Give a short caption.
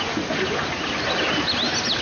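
Outdoor ambience.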